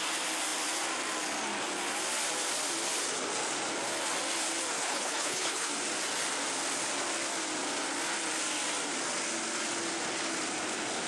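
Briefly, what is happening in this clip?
Several dirt late model race cars' V8 engines running at racing speed around a dirt oval, a loud, steady drone whose pitch wavers up and down as the cars pass and turn.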